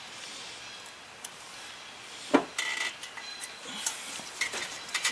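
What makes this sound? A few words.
exhaust spring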